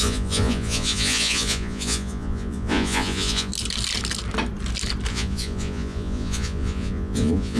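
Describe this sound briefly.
Copper windings being pried and pulled out of a steel electric motor stator with pliers: irregular metallic clinks and knocks as the pliers strike the stator, between stretches of scraping and tearing as the wire and its varnished insulation are dragged free.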